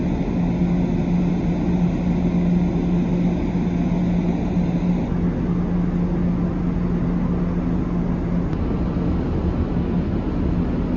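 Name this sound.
ferry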